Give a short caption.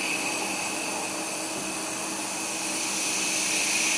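Electric drives of an Orthoglide 5-axis hybrid parallel robot whirring as the robot moves, a steady hissing whine that slowly grows louder.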